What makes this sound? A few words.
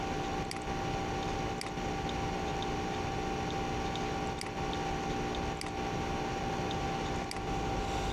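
computer mouse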